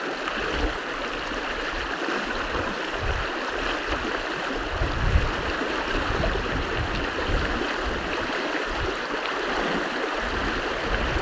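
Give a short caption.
Fast, deep stream rushing steadily around someone wading across it against a strong current, with irregular low bumps underneath.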